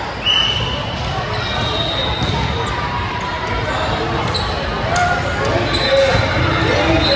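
Echoing sound of a gymnasium during a pause in a volleyball match: spectators talking, with a few short high squeaks and occasional soft thuds on the hardwood floor.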